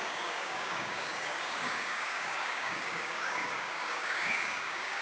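Several 4WD radio-controlled model buggies racing: a steady high hiss and whine of their electric motors and drivetrains, with faint pitches rising and falling as the cars accelerate and brake.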